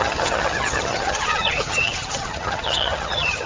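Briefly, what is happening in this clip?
Forest birds calling: a raucous chorus of repeated fowl-like calls.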